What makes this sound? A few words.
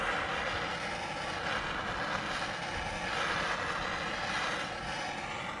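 gas torch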